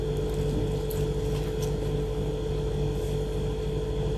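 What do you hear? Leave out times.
Steady electrical hum.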